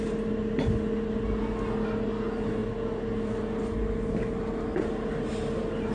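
Steady electrical hum at two low pitches from a powered sound-system amplifier rack, with two short faint clicks, about half a second in and about four and a half seconds in.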